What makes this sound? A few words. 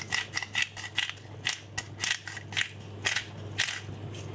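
pepper mill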